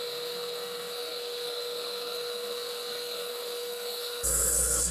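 Mealthy Multipot electric pressure cooker venting steam through its float valve while pressure builds: a steady hiss with a thin whistling tone. About four and a half seconds in, the whistle cuts off with a brief louder burst as the float valve pops up and seals, a sign that the pot has reached pressure.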